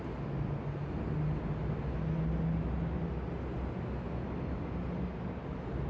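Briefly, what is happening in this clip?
Steady rumble of distant road traffic.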